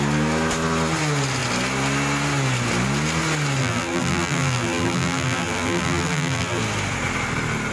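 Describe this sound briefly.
Yamaha Xeon scooter engine, just kick-started, revved repeatedly.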